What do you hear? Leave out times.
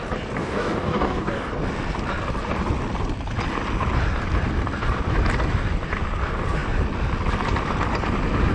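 Mountain bike riding down a trail: steady rumble of tyres over rough ground, with wind buffeting the microphone. It starts abruptly and runs on without a break.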